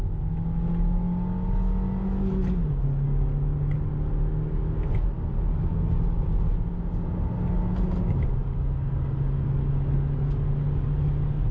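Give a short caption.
Renault Espace 2.0 Turbo's four-cylinder petrol engine running steadily while driving, over a constant road and tyre rumble.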